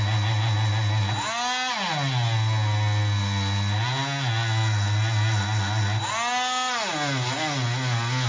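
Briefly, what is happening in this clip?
Cordless rotary tool with a small brush wheel scrubbing rust off a steel knife blade.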